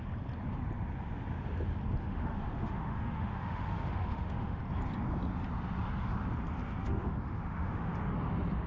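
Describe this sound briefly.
Steady wind rumbling on the microphone.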